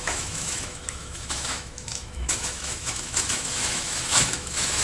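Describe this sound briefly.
Takeaway food packaging rustling and crinkling as a delivery is unpacked, with scattered light clicks and taps of containers being handled.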